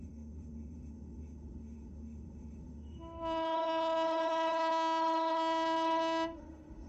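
Locomotive air horn sounding one long, steady blast of about three seconds, starting about three seconds in and cutting off suddenly.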